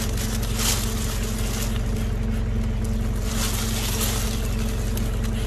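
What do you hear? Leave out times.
Dry grass blades rustling and crackling as a hand parts a grass nest and handles the eggs inside, over a steady low mechanical hum.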